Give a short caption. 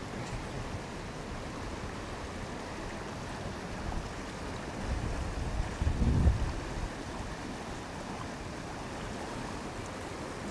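Flood-swollen river rushing steadily over rapids, a continuous sound of fast water.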